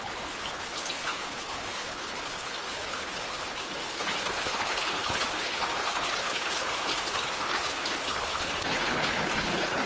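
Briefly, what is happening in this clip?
Heavy rain falling and splashing on wet pavement, a steady hiss.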